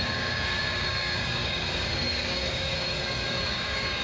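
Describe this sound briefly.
Handheld electric rotary polisher running steadily as its pad buffs a truck's painted panel: a steady whine made of several tones.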